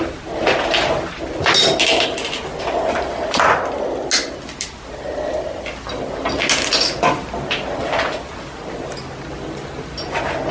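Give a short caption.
Irregular knocks and clicks of objects being handled in a small room.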